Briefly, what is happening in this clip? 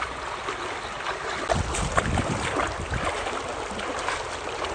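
Shallow river water running and splashing around legs wading through it.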